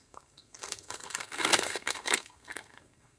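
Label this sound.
plastic bag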